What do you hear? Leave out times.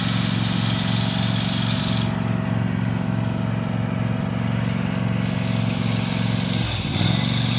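Husqvarna riding lawn mower's engine running steadily while it is driven slowly.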